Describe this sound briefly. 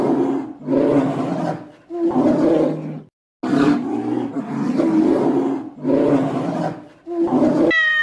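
A string of animal calls.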